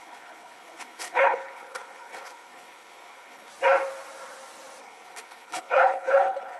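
A dog barking at night: four single barks, a couple of seconds apart, the last two in quick succession, each trailing off in a short echo.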